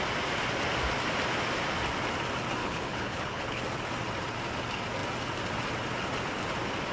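A steady, even hiss of noise, with no distinct events.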